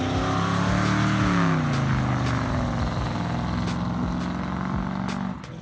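1966 Ford Mustang's swapped-in 302 V8, running through headers and exhaust, accelerating away: the revs climb for about a second and a half, fall back, then hold steady before the sound drops off sharply near the end.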